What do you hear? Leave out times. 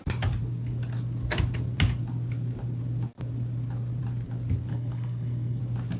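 Irregular clicks of computer keys and a mouse, a few scattered strokes rather than steady typing, over a steady low hum.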